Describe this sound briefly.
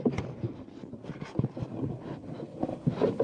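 On-board sound of a small boat afloat: a steady low rush with irregular knocks and clatters from the boat and its fittings throughout.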